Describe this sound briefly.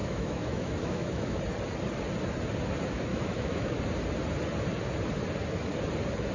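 Steady roar of whitewater rapids.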